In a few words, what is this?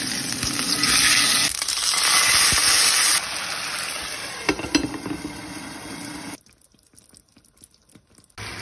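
frying oil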